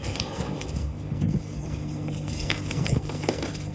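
Paper instruction leaflet rustling as it is handled and unfolded, with scattered light clicks and taps, over a faint steady low hum.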